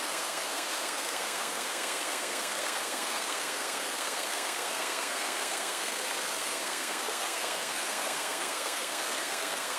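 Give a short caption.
A small rocky river running over a short cascade of shallow rapids, a steady, unbroken rush of water.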